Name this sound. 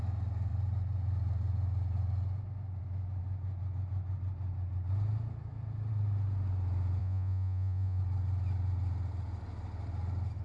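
tank engine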